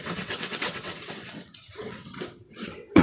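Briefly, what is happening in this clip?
Hand rubbing and smoothing glued kraft cement-bag paper onto a wooden barongan head, giving a soft rustling scrape of paper on wood.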